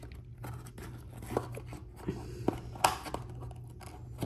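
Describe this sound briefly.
Small cardboard blind box being handled and torn open by hand: faint, scattered scraping and tearing of cardboard.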